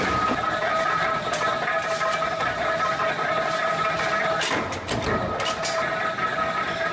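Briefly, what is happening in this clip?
Mechanical stamping press running in a sheet-metal shop: a steady machine hum with a held high tone, broken by several sharp metal clanks at uneven intervals.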